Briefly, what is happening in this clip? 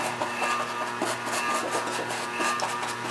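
Paintbrush scrubbing acrylic paint over a gritty, sand-textured canvas.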